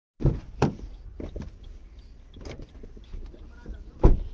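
Footsteps and handling knocks, then the rear door of a Maruti Suzuki Grand Vitara being opened, with a loud clunk about three and a half seconds in and a few lighter knocks after it.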